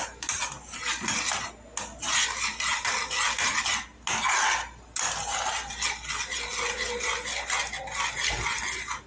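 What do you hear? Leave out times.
Metal spoon stirring a thick, creamy sauce in a stainless steel saucepan, scraping and clinking against the pan's bottom and sides, with short pauses between bouts.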